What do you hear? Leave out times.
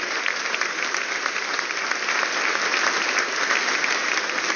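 A large audience applauding steadily, many hands clapping at once without letting up.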